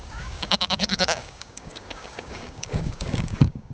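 A goat bleating once, a quavering, rapidly pulsing bleat about a second long, starting about half a second in. Near the end come a few low thumps, the loudest just before the sound cuts off suddenly.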